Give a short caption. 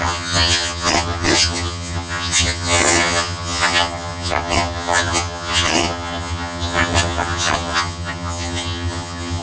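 Close-miked eating of rice and curry by hand: wet chewing, many sharp mouth clicks and lip smacks, and the sticky squelch of fingers working rice into gravy.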